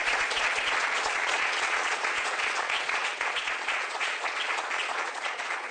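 Audience applauding, many hands clapping at once; it starts suddenly and eases off slightly near the end.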